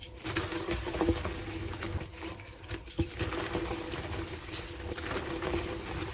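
Blocks of reformed gym chalk crushed and crumbled between the hands over a tray of loose chalk powder: a dry, gritty crunching and rustling with irregular small cracks. A steady low hum runs underneath.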